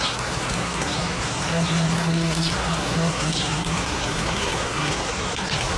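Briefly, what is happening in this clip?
Steady rain falling on garden foliage.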